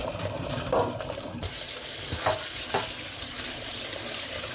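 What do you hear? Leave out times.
Kitchen sounds: water running and splashing, with a wooden spoon knocking against a pot of broccoli blanching in water.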